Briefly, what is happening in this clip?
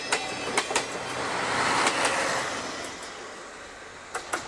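Train hauled by steam locomotive C57 180 passing close by. The noise builds.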